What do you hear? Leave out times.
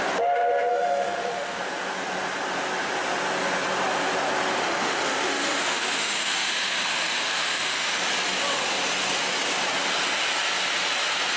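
South African Railways Class 19D steam locomotive standing in steam, giving a loud, steady rushing hiss of escaping steam.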